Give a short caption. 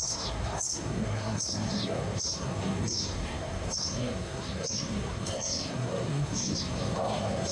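A small bird chirping repeatedly.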